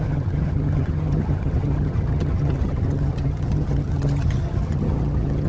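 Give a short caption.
Steady low rumble of a moving car, engine and road noise heard from inside the cabin.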